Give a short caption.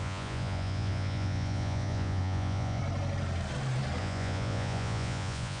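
Pickup truck engine running at low speed on a rough dirt road, heard from inside the cab, over a steady hiss of tyre and road noise.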